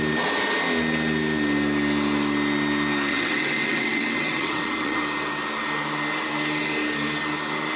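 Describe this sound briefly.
Sanitaire SC889A commercial upright vacuum running on carpet: a steady motor hum with a high whine.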